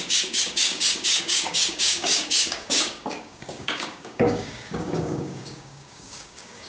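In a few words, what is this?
spray bottle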